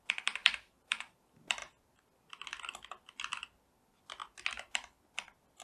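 Typing on a computer keyboard: quick runs of keystrokes in bursts, with short pauses between them.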